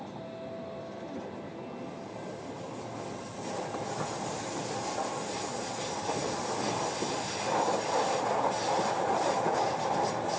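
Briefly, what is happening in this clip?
JR Kyushu 305 series electric train heard from inside the motor car as it accelerates.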